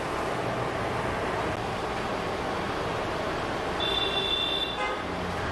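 Steady rushing background noise, with a brief high whine about four seconds in and a few light clicks soon after.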